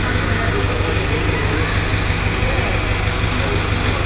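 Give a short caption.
An engine idling steadily, with faint voices of people talking.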